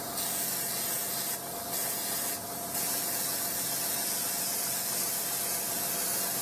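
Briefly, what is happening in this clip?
Airbrush with a 0.35 mm nozzle spraying paint with the flow turned up high.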